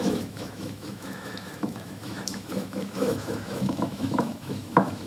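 Rockler glue applicator roller spreading wood glue over the end-grain faces of maple strips: a faint, uneven rolling sound, with two sharp clicks near the end.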